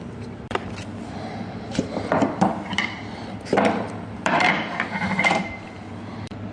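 Kitchen clatter: a plate and utensils clinking and knocking as food is served, about a dozen sharp knocks and clinks, busiest in the middle.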